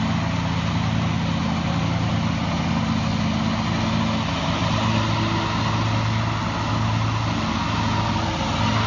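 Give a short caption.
Scag Tiger Cub zero-turn mower with a 61-inch deck running steadily under load while mowing grass.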